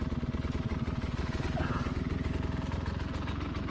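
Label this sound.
dirt bike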